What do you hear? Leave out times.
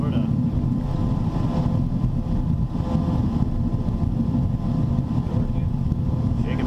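Cockpit noise of a Cessna Citation Sovereign twin-turbofan business jet rolling out on the runway just after touchdown: a steady low rumble with a faint steady hum over it.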